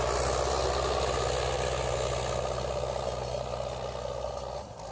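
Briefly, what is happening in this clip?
Sonalika All Rounder 55 tractor's diesel engine running steadily under load as it pulls a tined cultivator through the soil.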